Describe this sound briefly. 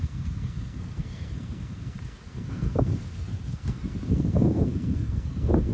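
Wind buffeting a handheld microphone outdoors.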